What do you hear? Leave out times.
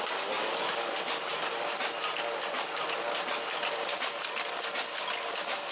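Sheet-fed printing press running at speed: a steady mechanical clatter of rapid clicks over a constant hum.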